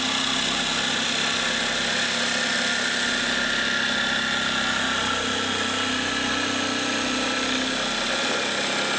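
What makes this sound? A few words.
jigsaw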